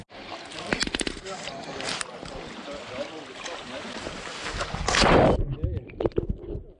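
Wind buffeting a helmet or chest camera's microphone, with a few knocks early on, then a loud splash about four and a half seconds in as the camera enters the sea, followed by muffled underwater bubbling and clicks.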